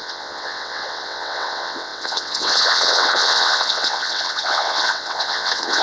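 A child slides off an inflatable rubber ring into shallow sea water with a loud splash about two and a half seconds in, followed by splashing as she swims.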